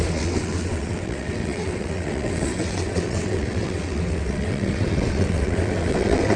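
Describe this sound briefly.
A train rolling past close by: a steady rumble of rail cars with wheels clicking over the track, unbroken throughout.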